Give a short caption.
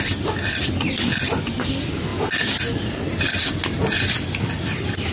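Fingertips pressing and rolling small pieces of rice-flour dough against a carved wooden board: soft, irregular scrapes and light clicks.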